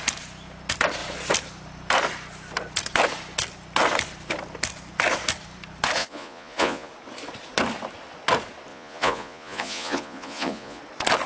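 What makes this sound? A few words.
chopping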